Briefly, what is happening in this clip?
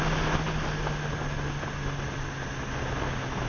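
Motorcycle engine running under rushing wind noise.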